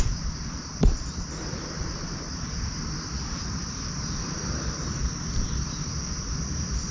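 Insects trilling in a steady, high, even drone, with two sharp knocks about a second apart near the start.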